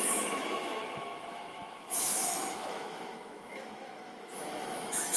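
DB Regio electric multiple unit running past a station platform: a steady rumble of wheels on rails with three short surges of high hiss. The sound cuts off suddenly near the end.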